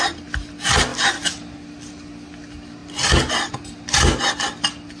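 Cleaver chopping through fibrous lemongrass stalks on a wooden cutting board: a few sharp cuts at uneven intervals, each a crunch through the stalk and a knock of the blade on the board.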